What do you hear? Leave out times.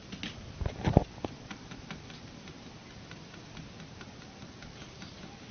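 Hamster scrabbling and moving about in a plastic cage tube: a scatter of small clicks and scratches.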